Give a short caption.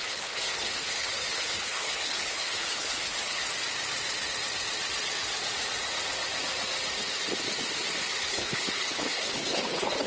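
Newly rebuilt 383 Mopar big-block V8 idling steadily on an engine stand.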